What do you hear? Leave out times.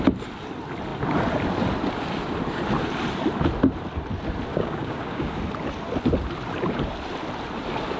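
Sea water splashing and sloshing against a kayak's hull as it is paddled through choppy swell, with wind buffeting the microphone.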